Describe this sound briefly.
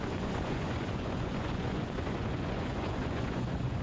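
Multirotor drone's electric motors and propellers running, heard from the camera on board in flight: a loud, steady low hum, with wind rushing over the microphone.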